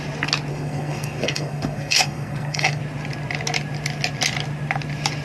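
Hands handling an open workbook and crayons on a table: scattered light taps and clicks, one louder click about two seconds in, over a steady low hum.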